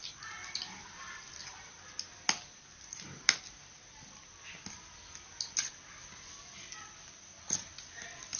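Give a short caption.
Fingers picking at and peeling the seal sticker off a sealed cardboard smartphone box: irregular small clicks, crackles and scratches of paper and card.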